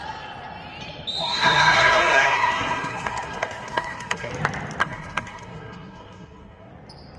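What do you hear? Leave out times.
A basketball bouncing on a hardwood court.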